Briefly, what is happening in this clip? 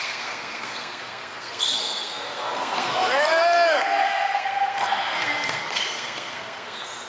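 Basketball game sound in a gym hall: a basketball bouncing on the hardwood court with players' and spectators' voices shouting, echoing in the large room.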